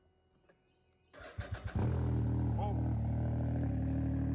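Can-Am Ryker engine starting through a newly fitted Brandon King aftermarket exhaust. A brief stuttering crank a little over a second in catches, and the engine settles into a loud, steady idle.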